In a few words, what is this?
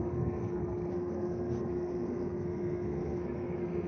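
machine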